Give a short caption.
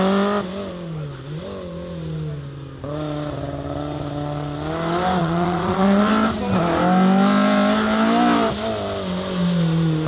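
First-generation VW Golf race car's engine revving hard and dropping back over and over, its pitch climbing with each burst of throttle and falling away as the driver lifts and brakes.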